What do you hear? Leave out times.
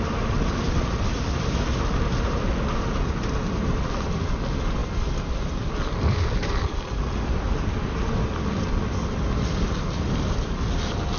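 Wind rushing over the microphone of a rider on a KingSong S22 electric unicycle, with a faint whine from the unicycle's electric motor that comes and goes.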